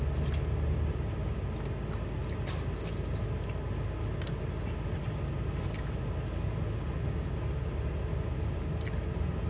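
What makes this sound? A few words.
car cabin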